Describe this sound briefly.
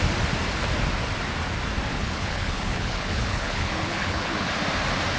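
Steady rush of small waves breaking on a sandy beach, with wind rumbling on the microphone.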